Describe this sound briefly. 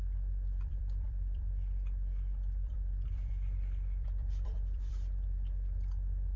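Soft chewing and handling of a bread-roll sandwich, with a few small taps and rustles, over a steady low rumble.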